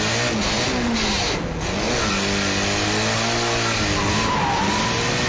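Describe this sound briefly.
Nissan 180SX drift car's engine heard from inside the cabin.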